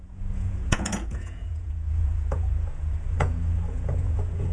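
Scattered sharp metallic clinks of a steel mountain bike disc brake rotor, its mounting bolts and a T-handle hex key knocking together as the rotor is bolted onto a hub. The loudest clink comes about half a second in.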